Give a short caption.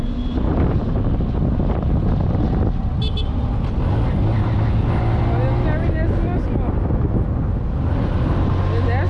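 Motorcycle engine running steadily under way, with a loud, constant rush of wind and road noise over the microphone.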